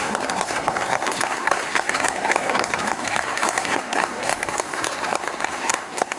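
Scattered applause from a small audience: individual hand claps, irregular and distinct, thinning toward the end.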